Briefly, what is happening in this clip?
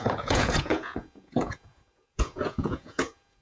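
Cardboard box being opened and its packaging handled: irregular crackles, rustles and knocks.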